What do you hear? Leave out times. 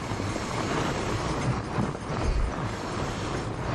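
Fat bike rolling over a packed snow trail: tyres rumbling and crunching on the snow, the bike's drivetrain rattling, with a few sharp clicks and low thumps from bumps.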